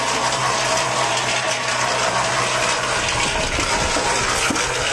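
Electric concrete mixer running after being switched on, its drum turning with a steady motor hum under a loud, even rushing noise.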